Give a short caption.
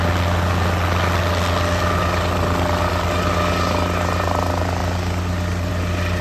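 Guimbal Cabri G2 light helicopter in a low hover close by, its rotor and piston engine making a steady, loud drone.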